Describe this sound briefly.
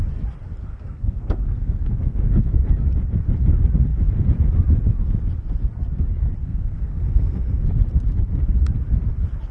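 Sea wind buffeting the microphone.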